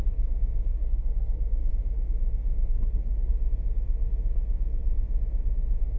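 Ford Explorer engine idling, heard from inside the cabin as a steady low rumble.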